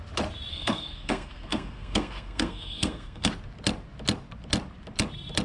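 A motorcycle's hydraulic brake lever being pumped quickly and repeatedly, each stroke giving a sharp click, a little more than two a second. The lever is being worked to push fluid through and bleed air from a newly fitted hand-brake line.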